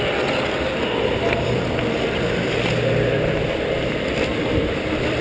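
Ice skates gliding over rink ice, a steady low rumbling rush picked up close by a camera carried low by a moving skater.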